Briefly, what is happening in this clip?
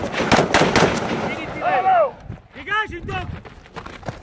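Rapid gunfire from several assault rifles.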